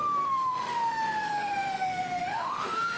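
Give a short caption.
Fire truck siren wailing: a long slow fall in pitch.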